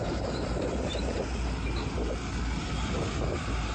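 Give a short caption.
Heavy diesel engine running steadily, with repeated short knocks and clatters over it.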